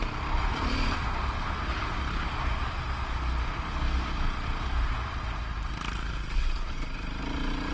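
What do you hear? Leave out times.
Dirt bike engine running under the rider on a gravel trail, with heavy wind buffeting on the bike-mounted microphone and gravel clattering under the tyres.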